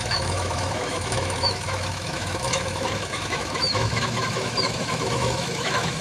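JCB 3DX backhoe loader's diesel engine running steadily as its front loader bucket tips soil into a tractor trolley. A few short high chirps and a sharp click about two and a half seconds in.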